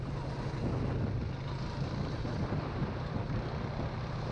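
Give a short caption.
ATV engine running steadily while riding, a constant low drone, with wind noise on the microphone.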